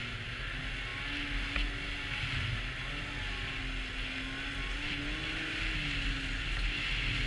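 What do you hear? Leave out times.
Arctic Cat snowmobile's four-stroke three-cylinder engine running under way, its pitch rising and falling with the throttle.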